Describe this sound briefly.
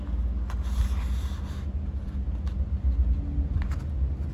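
A sheet of A4 printer paper being folded along its diagonal and creased flat by hand against a tabletop: soft rubbing and rustling with a few small crinkles, over a steady low hum.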